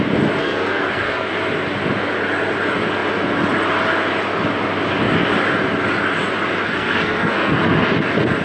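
Boeing 777-200LR's GE90 jet engines running during pushback: a steady hiss with a faint whine.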